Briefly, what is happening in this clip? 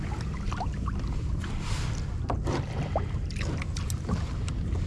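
Wind on the microphone and water lapping against a fishing kayak's hull, a steady low rumble with scattered light clicks and knocks.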